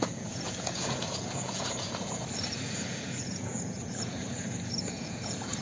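Outdoor ambience with insects chirping in short repeated high pulses over a steady background hiss, and a single sharp click about a quarter second in.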